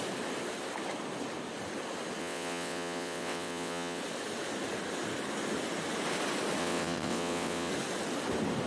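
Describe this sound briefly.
Sea surf breaking and washing around rocks along a rocky shore.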